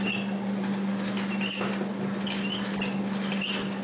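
Hand-cranked rotary egg beater turning in a metal bowl of cake batter, its gears and beaters giving short high squeaks about six times at uneven intervals.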